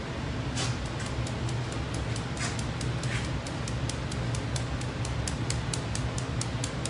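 A marbling brush being tapped to spatter paint drops onto the marbling bath for a stone pattern: quick, even ticks about five a second, starting about a second in.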